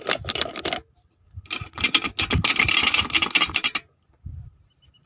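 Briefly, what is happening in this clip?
Crunching and clinking of stones underfoot on railway track ballast.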